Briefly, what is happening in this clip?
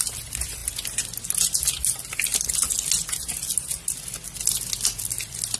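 Hands squeezing, tearing and crumbling soft, water-soaked bar soap: a dense crackling and crunching with sharp snaps as the soggy soap breaks apart.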